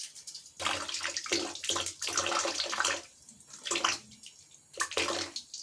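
Water splashing and sloshing in a plastic bucket in three bursts: a long one starting about half a second in, then two short ones.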